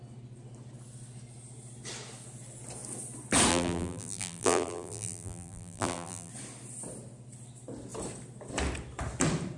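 People moving about a wooden stage among cardboard boxes: scattered thumps and knocks, about six in the second half, the loudest about three and a half seconds in, over a steady low hum.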